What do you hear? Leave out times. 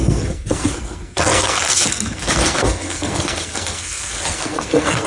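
Plastic packaging and diamond-painting kit contents being handled: a few light clicks and rustles.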